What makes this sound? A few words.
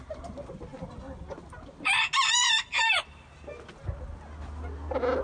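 rooster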